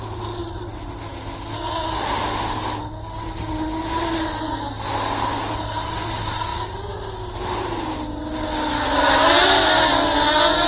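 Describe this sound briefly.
Small home-built quadcopter's electric motors and propellers whining in flight, the pitch wavering up and down as the throttle is adjusted.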